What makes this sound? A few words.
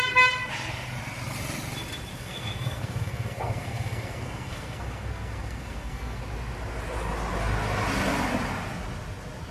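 vehicle horn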